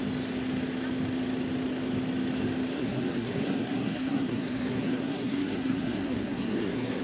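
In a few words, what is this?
machine hum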